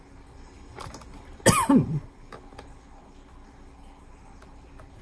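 A woman's short cough-like throat sound about one and a half seconds in, sudden and then quickly falling in pitch. A few faint clicks around it as small ink bottles are handled.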